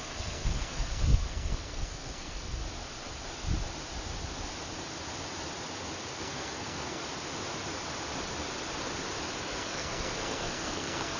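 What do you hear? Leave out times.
A roughly 30-metre waterfall pouring into its plunge pool: a steady, dense rush of falling water, with a few brief low thumps here and there.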